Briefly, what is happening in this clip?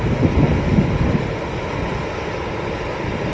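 Water pouring through a dam's open spillway gates and rushing down the spillway face: a steady low rushing noise that swells and eases slightly.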